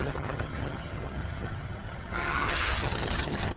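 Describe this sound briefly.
Vehicle engine and road noise picked up by dashcams, changing abruptly several times as one recording cuts to the next.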